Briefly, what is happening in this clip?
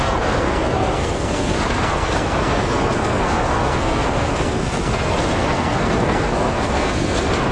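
Strong wind buffeting the microphone of a camera on a sailing windsurf rig, mixed with water rushing past the board on choppy water.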